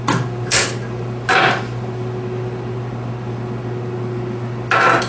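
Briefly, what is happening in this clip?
A lipstick tube, its cap and other small hard items clicking and being set down on a bathroom countertop. There are four short clicks.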